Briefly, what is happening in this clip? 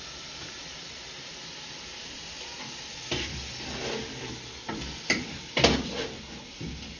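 Pots, dishes and metal utensils knocking and clinking against each other in irregular handling.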